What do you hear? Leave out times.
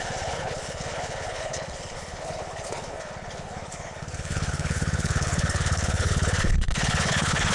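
Troy-Bilt riding lawn mower engine running steadily as the mower drives along.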